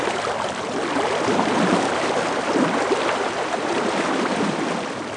pope sailing wake
wake of a metallic sailing barge, low speed, close up.
Recorded at the pope.
small waves.
No motor
Arcachon, France, 2021.
Recorded with schoeps MS
recorded on Sounddevice 633
waves, sea, fifeld-recording, water, movement, stern